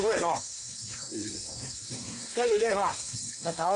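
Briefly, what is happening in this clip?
Men talking in short, broken phrases over a steady background hiss.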